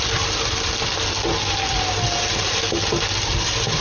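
Onions and freshly added garlic sizzling in hot oil in a frying pan, with a steady hiss, while a spatula stirs them, knocking against the pan a few times.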